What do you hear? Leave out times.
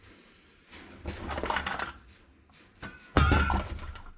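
Cordless drill spinning a brush bit in the exhaust port of a brush cutter's two-stroke engine. It is run in three long bursts with a steady whine after a short trigger pull, and those bursts are the loudest part. Before that come scattered clicks and knocks of tools and parts being handled.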